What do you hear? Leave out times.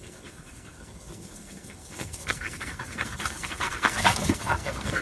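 German Shepherd puppy panting in quick, short breaths during rough play.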